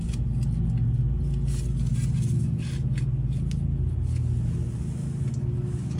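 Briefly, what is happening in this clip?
Scattered light metallic clicks and clinks of a parking brake shoe and its springs and hardware being handled and fitted against the rear axle backing plate. Under them runs a steady low hum.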